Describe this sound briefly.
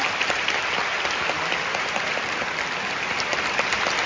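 Concert audience applauding, a dense steady clapping that carries on throughout.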